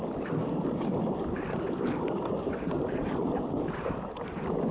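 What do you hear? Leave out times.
Paddle strokes splashing and water washing against the hull of a sit-on-top fishing kayak paddling through choppy sea, with wind buffeting the microphone.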